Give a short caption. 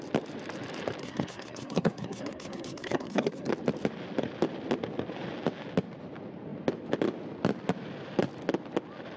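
Aerial fireworks bursting: a fast, irregular run of sharp bangs and crackles that comes in clusters, with a few louder reports standing out.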